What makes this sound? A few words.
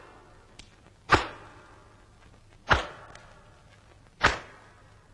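cracks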